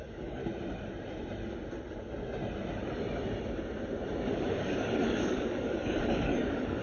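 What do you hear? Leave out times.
Vietnamese passenger train carriages rolling past right beside the track.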